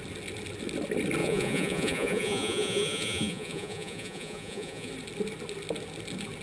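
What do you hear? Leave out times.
Underwater sound of a scuba diver's breathing through the regulator.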